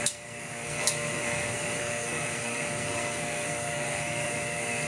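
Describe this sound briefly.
Steady hum and whine of a small electric motor.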